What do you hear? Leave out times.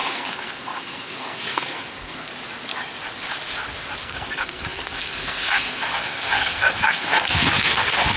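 Dogs playing in tall grass.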